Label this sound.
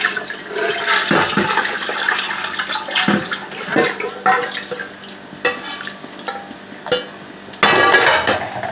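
running water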